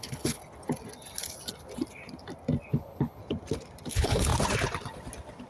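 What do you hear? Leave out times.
Domestic pigeons pecking wheat grain off a board: many quick, irregular clicking taps of beaks on grain and wood.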